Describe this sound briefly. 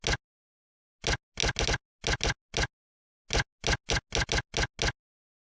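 Computer keyboard keystrokes: about twenty sharp key clicks in quick irregular runs.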